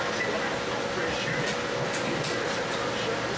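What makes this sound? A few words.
room tone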